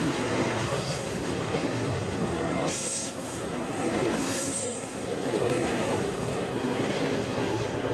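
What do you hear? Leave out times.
CSX double-stack intermodal train's loaded well cars rolling past close by: a loud, steady rumble and rattle of steel wheels on the rails, with a few brief high-pitched wheel squeals and some clacks over the rail joints.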